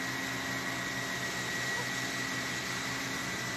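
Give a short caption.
Steady engine drone with a constant high-pitched whine over a hiss, unbroken throughout, from the machinery at work at an aircraft fire.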